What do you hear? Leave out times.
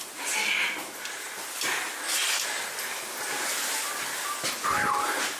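Footsteps climbing steep stone steps.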